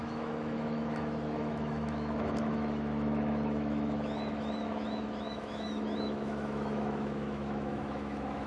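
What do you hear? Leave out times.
V/Line diesel-electric locomotive approaching at the head of a passenger train.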